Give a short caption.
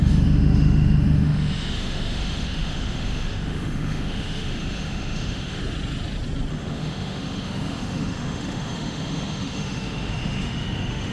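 Road traffic noise.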